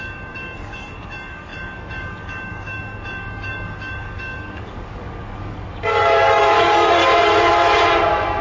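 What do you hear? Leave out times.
Diesel freight locomotives of an approaching CSX train, a steady low rumble.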